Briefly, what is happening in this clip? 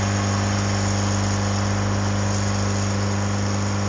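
Diesel engine of a Pettibone Speed Swing hi-rail loader running at a steady speed, a constant low drone that does not rise or fall.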